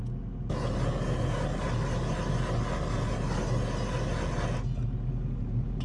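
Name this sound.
reciprocating saw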